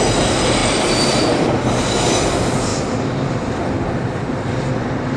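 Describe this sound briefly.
A train running past.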